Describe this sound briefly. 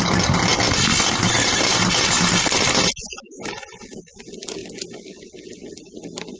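Dense clattering and rattling made of many rapid clicks and knocks.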